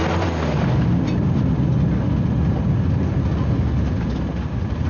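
A vintage car driving past with tyres hissing on a wet road, the hiss fading within the first second into a low, steady engine rumble.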